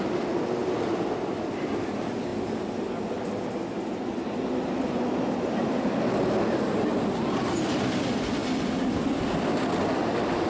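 A vehicle running steadily: a continuous rumble that grows a little louder about halfway through.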